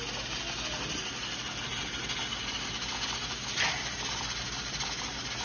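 Wooden spoon stirring sugar as it melts into caramel in a stainless steel pot over a gas flame: a steady low hiss with stirring, and a single light knock about three and a half seconds in.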